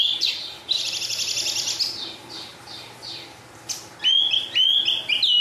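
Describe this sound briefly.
A caged wambi songbird singing: phrase after phrase of quick, high notes that each drop sharply in pitch, with short pauses between the phrases.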